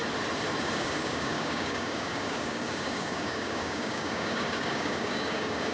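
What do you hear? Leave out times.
N700A Shinkansen train pulling out of the platform, its cars rolling past at low speed with a steady, even rumble.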